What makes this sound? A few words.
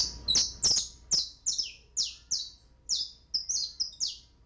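canary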